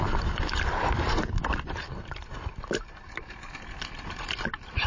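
Sea water slapping and gurgling around a camera held at the surface, with irregular splashes and a low rumble that is strongest in the first couple of seconds.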